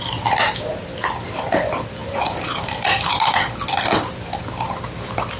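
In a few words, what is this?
dog chewing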